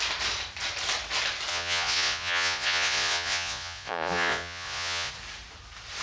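A metal bicycle handlebar phone holder and its small fittings are handled and set down, giving clicks, rustling and metal clinks. There are two sharper knocks, about two and a half and four seconds in.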